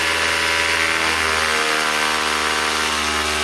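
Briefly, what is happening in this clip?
Corded electric drill boring a hole through a glazed floor tile into the floor beneath, the motor running steadily under load.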